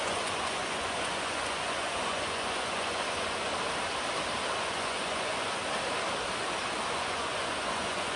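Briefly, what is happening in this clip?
A small mountain stream cascading down a bare rock chute: a steady, even rush of falling water.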